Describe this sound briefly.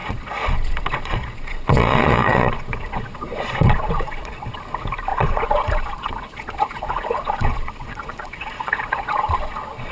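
Kayak paddle strokes.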